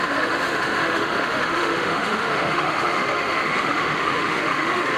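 Model diesel locomotive running along a layout's track: a steady mechanical whirring of its motor and wheels, with a few faint clicks.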